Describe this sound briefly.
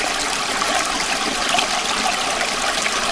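Water trickling and splashing steadily from a small terracotta pot waterfall, spilling from pot to saucer in thin streams.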